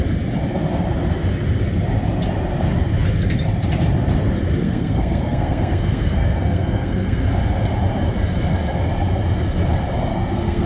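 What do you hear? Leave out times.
Container flat wagons of a long freight train rolling past at speed: a steady rumble of steel wheels on rail.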